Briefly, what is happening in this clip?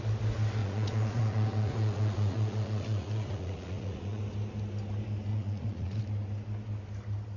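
Motorboat engine passing close by.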